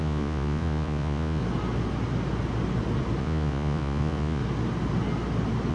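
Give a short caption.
Steady running noise inside a Yokohama Municipal Subway 4000 series car: a deep, even rumble of wheels on rail in a tunnel, with no clear motor whine.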